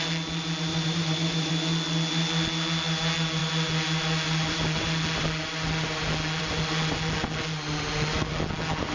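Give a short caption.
Hexacopter's electric motors and propellers droning steadily in flight, with a thin high whine over the hum, heard from a camera mounted on the craft.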